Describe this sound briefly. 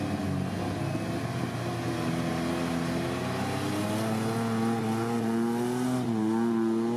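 Off-road vehicle engines revving hard while driving through deep mud.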